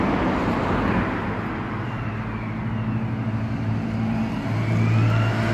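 An engine running with a steady low hum over a haze of noise, dipping in the middle and growing louder near the end.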